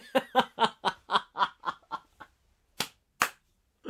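A man laughing hard, a run of breathy laugh pulses about four a second that fades out after about two and a half seconds. Near the end come two sharp taps about half a second apart.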